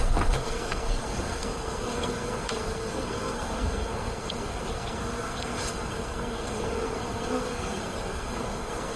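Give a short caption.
Honey bees buzzing in a steady hum from an open hive.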